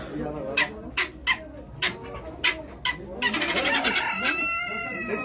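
Caged helmeted guineafowl giving repeated short, sharp calls. A rooster crows once, a call about two seconds long, starting about three seconds in.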